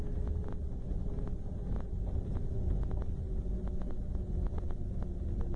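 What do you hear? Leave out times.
Scania K420 coach's rear-mounted engine running under way.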